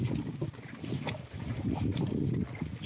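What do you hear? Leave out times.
Carabao-drawn sled dragging through a flooded, muddy rice paddy: irregular sloshing and splashing of mud and water as the animal wades.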